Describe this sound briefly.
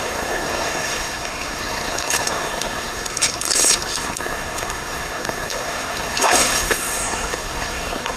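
Footsteps and crackling in dry grass and leaves.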